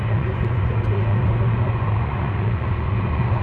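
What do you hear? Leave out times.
Train running at speed, heard from inside the carriage: a steady rushing rumble with a constant low hum.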